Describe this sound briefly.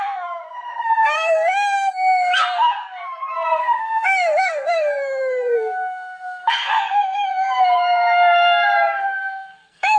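A Siberian husky howling: a string of about seven long, wavering calls that bend up and down in pitch, with short breaks between them.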